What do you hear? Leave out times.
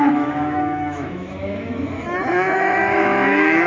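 A herd of young cattle mooing and bellowing, many calls overlapping one another almost without pause.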